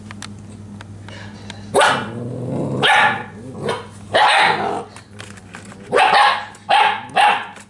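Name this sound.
dog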